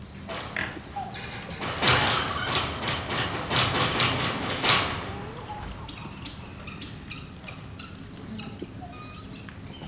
SBG, El Petit Zoo den Pere - Mañana
Ambiente en el Petit Zoo den Pere una mañana de verano.
4 August 2011, 09:30